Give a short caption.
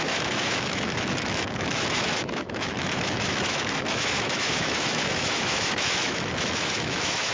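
Wind buffeting the microphone on a moving motorcycle: a loud, steady rush of noise with no breaks.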